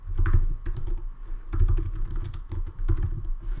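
Typing on a computer keyboard: an irregular run of quick keystrokes.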